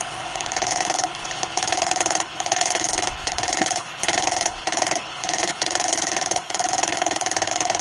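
A small chisel driven by a power engraving hammer handpiece, chattering rapidly into a metal plate as it cuts a shallow channel. It runs in short bursts of fast strokes with brief pauses, and near the end it slows to distinct strokes about eight or nine a second.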